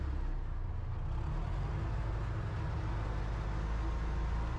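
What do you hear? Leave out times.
U650 tractor's four-cylinder diesel engine running steadily under load from inside the cab, pulling a cultivator through the field.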